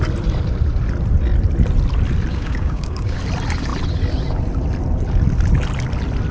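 Wind buffeting the microphone: a steady low rumble, with a few faint small ticks scattered through it.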